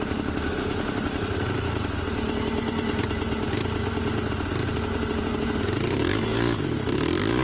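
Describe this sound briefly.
Trail motorcycle engine revving up and down again and again as it is ridden along a trail, with some clatter and a steady hiss.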